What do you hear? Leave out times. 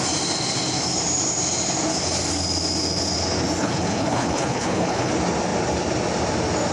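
MTR M-Train electric metro car heard from inside while running through a tunnel: a steady rumble of wheels on rail and a low hum.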